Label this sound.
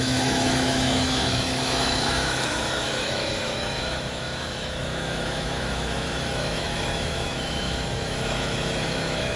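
wood lathe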